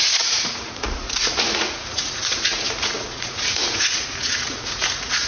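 Surf leash being put on: the leash cord knocking on a wooden floor and the Velcro ankle cuff ripping open and pressed shut, a series of short rasps and knocks.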